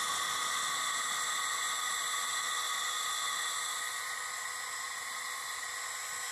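Home-built CNC laser engraver standing idle between passes: a steady whirring hiss from its cooling fan, carrying several faint high steady tones, easing slightly about four seconds in.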